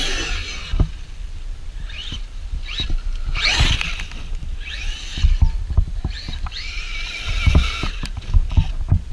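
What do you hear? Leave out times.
Traxxas Maxx RC monster truck being driven in short bursts: its electric motor whining up with a rush of tyre noise several times, amid frequent irregular low thumps.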